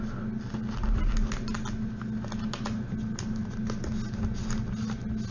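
Light irregular clicks and rubbing from fingers handling a thick trading card and its clear plastic sleeve, over a steady low hum.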